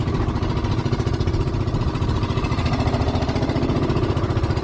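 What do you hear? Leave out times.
Small outrigger fishing boat's engine running steadily under way, with a fast, even pulse.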